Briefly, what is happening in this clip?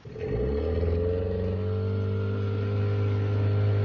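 Allfa 9.8 hp outboard motor pushing an inflatable RIB under way.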